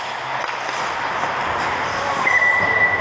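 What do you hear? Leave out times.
Ice hockey play right at the goal: skates scraping and carving the ice, with the clacks and knocks of sticks and puck.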